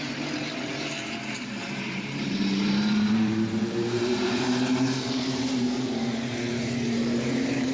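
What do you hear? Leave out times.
Pack of mini truck race trucks lapping the oval, their engines rising and falling in pitch as they accelerate off the corners and pass.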